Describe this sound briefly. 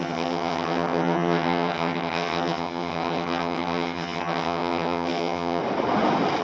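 Wind rushing over the microphone of a camera flying with a paraglider.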